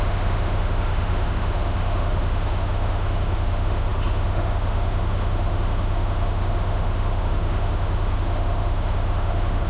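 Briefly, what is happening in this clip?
Diesel engine of a KMB S3V Volvo Olympian non-air-conditioned double-decker bus idling steadily while the bus stands, heard from inside on the upper deck with a steady hiss of heavy rain.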